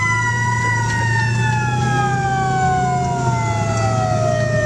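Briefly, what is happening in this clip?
Fire engine sirens heard from inside the cab. One siren winds slowly down in pitch throughout.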